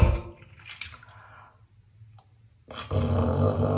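A man gagging on a throat swab as it brushes his tonsils: a short falling groan at the start, then from about three seconds in a rough, low gagging sound with his mouth held open.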